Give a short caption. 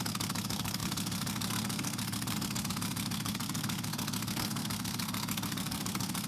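Weiand-supercharged 327 Chevrolet small-block V8 of a 1962 dragster running.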